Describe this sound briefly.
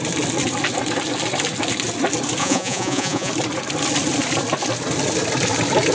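Inboard towboat engine idling while it warms up on the trailer, its wet exhaust burbling out of the twin transom outlets as cooling water gushes and splashes onto the pavement.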